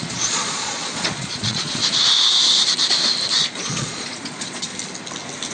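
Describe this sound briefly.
Hand truck loaded with beer cases being wheeled over wet pavement, with a fast, even rattle that swells louder a couple of times.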